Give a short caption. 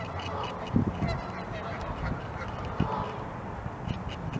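North American beavers gnawing bark and wood off a log.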